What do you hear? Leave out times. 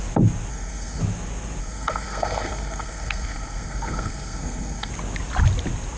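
Kayak paddling on calm water: a steady faint hiss broken by several short knocks and splashes of the paddle.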